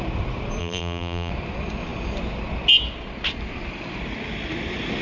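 City street ambience: steady traffic noise, with one brief sharp sound about three seconds in and a fainter one just after.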